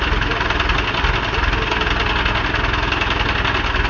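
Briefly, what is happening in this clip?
Mobile crane's diesel engine running steadily with a clattering idle while the crane holds a load on its hook.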